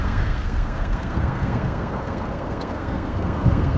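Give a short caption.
Wind rumbling on the microphone of a handlebar-mounted camera on a moving bicycle.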